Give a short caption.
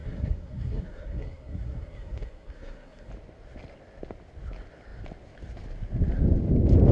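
Footsteps walking on wet tarmac and grit.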